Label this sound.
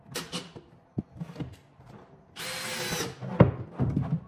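cordless drill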